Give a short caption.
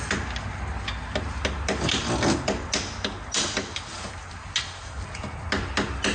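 Soft-face mallet tapping a socket held against a new camshaft seal in a Nissan RB25DET cylinder head, driving the seal in flush.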